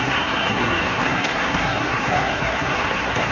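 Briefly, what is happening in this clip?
Mobile cranes' diesel engines running steadily during a lift.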